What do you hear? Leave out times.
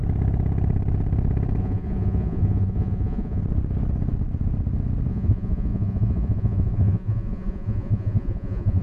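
Harley-Davidson Softail V-twin engine, its ignition timing advanced, running steadily under way as heard from a mic inside a full-face helmet. Its pitch and note shift a few times with throttle and gear changes.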